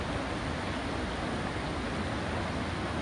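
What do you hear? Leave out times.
Mountain river rushing steadily over rocks in rapids, a loud, unbroken wash of white water.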